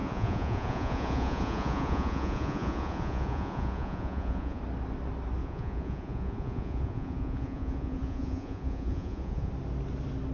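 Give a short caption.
City street ambience.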